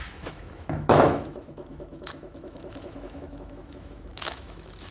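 Cardboard board-game pieces and packaging being handled: a few light taps and clicks, with one louder thunk and rustle about half a second in.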